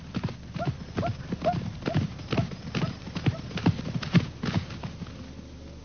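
Zebras and a wildebeest calf galloping over grass: regular hoofbeats about two a second, with short calls on several of the beats. The hoofbeats fade away shortly before the end.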